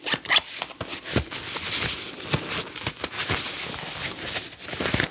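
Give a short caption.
Gloved hands rubbing and brushing over clothing in a body pat-down.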